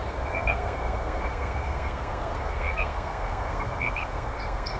St, Point Reyes Station, CA, USA - frogsong pt. reyes station
recording taken on a walking path by the town, near a pond that houses some wildlife. cars on the shoreline highway can be heard in the distance, along with a high-pitched ringing sound I could not identify.